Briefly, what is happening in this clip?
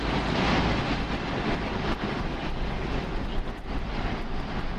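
Boeing 777-200 taxiing, its Rolls-Royce Trent 800 jet engines at low taxi power: a steady jet hiss and rumble.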